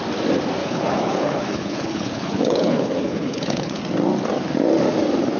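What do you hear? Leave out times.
A long column of motorcycles, many of them cruisers, passing by at low speed with their engines running together in a steady din. Riders rev up in several bursts.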